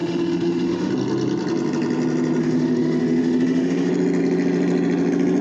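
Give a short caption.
Reely Double Boost sound simulator playing a simulated engine through the small speaker of an RC crawler, its pitch following the throttle.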